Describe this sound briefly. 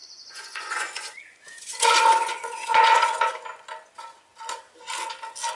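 Lumps of charcoal clinking and clattering against each other and the steel grill box as they are set around wood kindling. The knocks come in bursts.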